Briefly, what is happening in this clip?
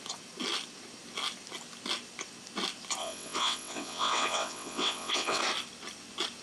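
A person chewing and crunching sweets close to the microphone: many small, irregular crunches.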